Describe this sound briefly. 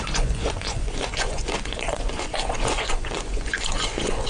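Close-miked chewing of spicy stir-fried instant noodles (Buldak-bokkeum-myeon): continuous wet smacking and mouth clicks as mouthfuls are chewed, with a few louder slurps of noodles.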